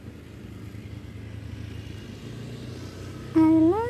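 A motor vehicle engine rumbles low and steady nearby. About three and a half seconds in comes a loud, short call that rises in pitch.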